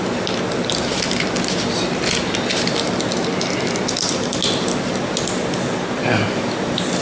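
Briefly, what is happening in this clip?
A person chewing a crispy breaded fried chicken wing, with small scattered clicks and crackles over a steady low hum.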